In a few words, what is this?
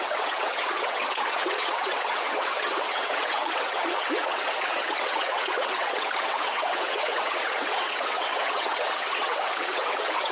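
aquarium water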